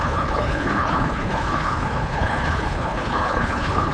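Aquarium hall ambience: a steady low rumble with the indistinct murmur of distant visitors' voices.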